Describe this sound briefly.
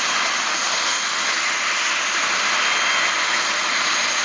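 Agusta A109 K2 rescue helicopter's turbine engines running on the ground with the rotors turning after landing: a steady high turbine whine over an even rush of rotor and exhaust noise.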